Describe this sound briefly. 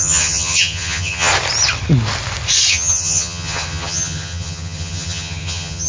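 Birds chirping: about a dozen short, high calls at irregular intervals, each sliding quickly down in pitch.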